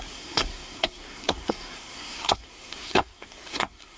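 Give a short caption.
A hand axe chopping into a birch spoon blank braced on a wooden chopping block, roughing it out.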